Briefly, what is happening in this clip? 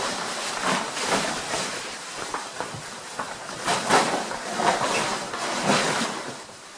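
Stiff Gore-Tex bivvy bag fabric rustling and crinkling as it is unfolded and spread out, in uneven surges.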